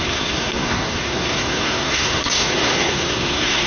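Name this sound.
handling noise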